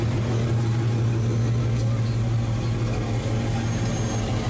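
Classic cars, a red Dodge convertible and then a Chevrolet pickup, rolling slowly past with their engines running in a steady, low drone.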